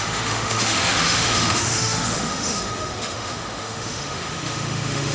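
Road traffic noise: a steady low engine hum, with a swell of passing-vehicle noise about half a second in.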